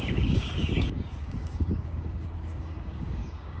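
Baby chicks, about two weeks old, peeping in a brooder, a thin high chorus that cuts off abruptly about a second in. After that only a low rumble of wind on the microphone remains.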